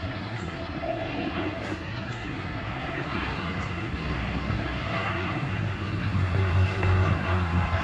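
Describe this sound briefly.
Double-stack intermodal freight cars rolling past on the rails.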